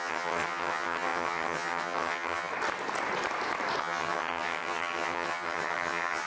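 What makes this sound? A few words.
applause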